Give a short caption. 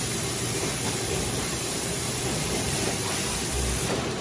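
Aluminum can filling line running, with cans moving along the conveyor rail: a steady mechanical running noise with a constant hum.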